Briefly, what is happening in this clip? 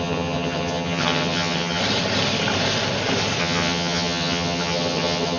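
Onion and curry-powder masala frying in oil in a stainless steel pot, sizzling steadily as it is stirred with a wooden spatula.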